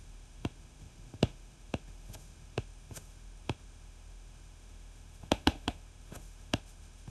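Irregular sharp clicks of a pen tip striking the writing surface as words are handwritten, about a dozen in all and bunched more closely in the second half, over a faint low hum.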